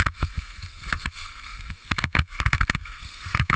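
Skis scraping and chattering over packed snow through turns, heard through a helmet-mounted camera as irregular clusters of sharp clicks and knocks over a low rumble.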